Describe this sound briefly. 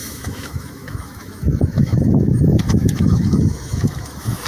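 Street traffic: a car passes.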